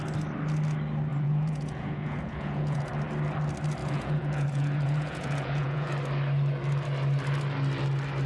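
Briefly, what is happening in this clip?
Avro Lancaster and de Havilland Mosquito flying past in formation, their six Rolls-Royce Merlin V12 engines droning together. The engine note falls slowly in pitch as they pass.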